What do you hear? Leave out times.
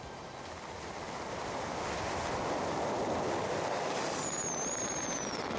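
Wind rushing over the camera's microphone during a descent under a parachute canopy, growing steadily louder.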